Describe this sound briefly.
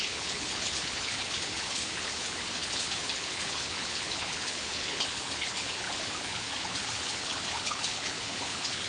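Steady rain falling on wet ground and foliage, a constant hiss dotted with many small, sharp drop ticks.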